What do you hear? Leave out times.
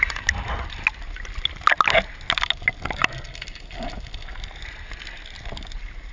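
Underwater sound picked up by a submerged camera.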